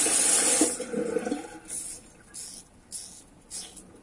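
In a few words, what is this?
safety razor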